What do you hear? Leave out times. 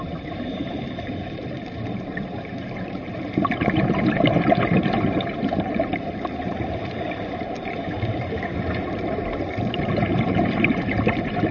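Scuba regulator heard underwater.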